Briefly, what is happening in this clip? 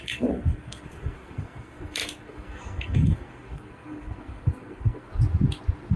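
Close-up sounds of eating by hand and chopsticks: lettuce leaves crinkling and wooden chopsticks clicking as grilled fish is wrapped in lettuce. Scattered sharp clicks run through it, with several soft low thumps.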